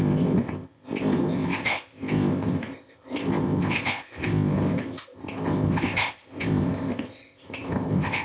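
An ab wheel rolling back and forth on a tiled floor. Each rolling stroke lasts just under a second, with a short pause between strokes, about one stroke a second.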